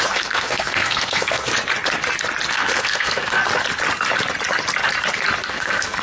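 Several puppies eating noisily from ceramic bowls: a continuous, rapid run of wet chewing, smacking and lapping, with their muzzles knocking against the bowls.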